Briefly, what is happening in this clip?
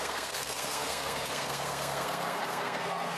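Steady outdoor street noise with traffic running.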